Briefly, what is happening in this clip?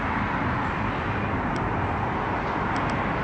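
Heavy rain falling, a steady rushing hiss that slowly grows louder.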